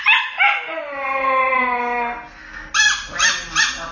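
A dog gives three short yips, then one long howl that falls slightly in pitch, then several more short yips near the end.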